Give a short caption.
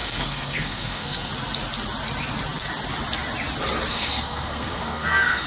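Pork belly sizzling faintly on a tabletop mukata grill pan, a steady low hiss.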